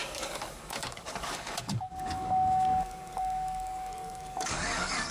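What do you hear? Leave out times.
Keys jingling and clicking as the switchblade key goes into the ignition and is turned.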